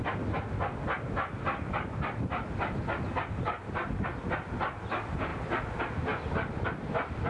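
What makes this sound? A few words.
steam locomotive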